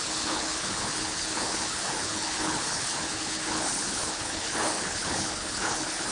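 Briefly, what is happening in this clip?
Polyurea spray gun spraying the coating in a continuous high-pitched hiss, over a steady low hum.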